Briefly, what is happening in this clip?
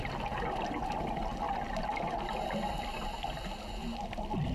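Scuba diver breathing through a regulator underwater.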